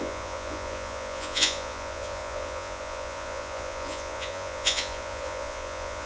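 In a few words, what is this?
mold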